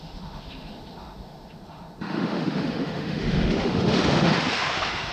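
Wind buffeting the microphone: a rushing noise that jumps up suddenly about two seconds in, then swells to its loudest near the end before easing off.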